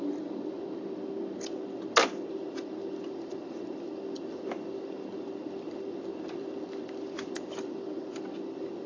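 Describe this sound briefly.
Scattered light metallic clicks and taps from a spanner and fittings while high-pressure fuel pipe unions and injector connectors are refitted on a diesel engine.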